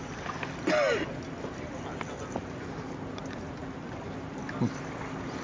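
A short falling vocal sound about half a second in, over a low, steady background of outdoor noise with a faint hum.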